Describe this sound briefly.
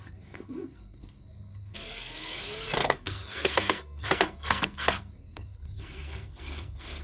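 DeWalt cordless drill driving screws to fix a steel DIN rail to a plywood board, running in a series of short bursts. On the longer burst the motor's whine rises in pitch as it spins up. Clicks and knocks of handling come between the bursts.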